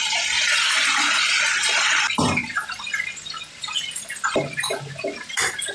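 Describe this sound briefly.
Cornflour-and-turmeric-coated chicken pieces frying in hot oil in a wok.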